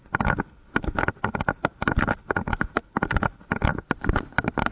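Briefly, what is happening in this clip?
Rough, crackling microphone noise in rapid, irregular bursts, with a faint steady tone underneath.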